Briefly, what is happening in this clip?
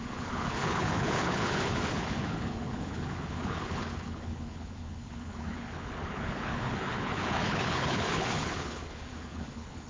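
Small Mediterranean waves breaking and washing in over a shallow sand-and-pebble shore.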